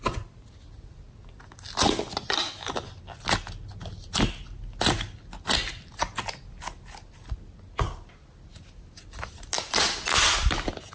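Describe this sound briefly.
Glossy slime being pressed, stretched and folded by hand, making sticky crackles and clicks in bursts with short pauses.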